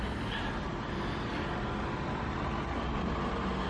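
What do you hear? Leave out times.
Road traffic: a steady low rumble.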